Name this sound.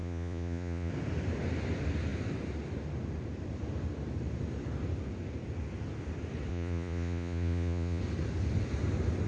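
ocean waves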